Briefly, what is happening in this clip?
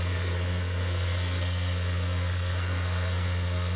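Diesel shunting locomotive's engine droning steadily under load as it moves a heavy train of freight wagons at walking pace.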